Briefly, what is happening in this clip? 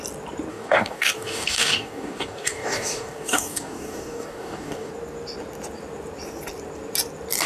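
Close-miked chewing and biting of a mouthful of rice and curry.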